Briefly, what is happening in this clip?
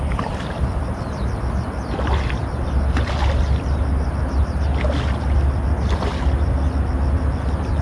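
A hooked tilapia splashing and thrashing at the surface of the water as it is played on a hand pole: short, scattered splashes over a steady low rumble.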